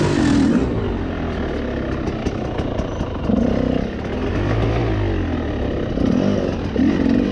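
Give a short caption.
Enduro motorcycle engine being ridden hard off-road, the revs rising and falling again and again with the throttle.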